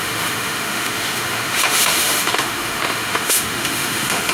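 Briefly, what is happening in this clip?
A folding camp table's metal frame and slatted top clicking and knocking as it is unfolded and set up.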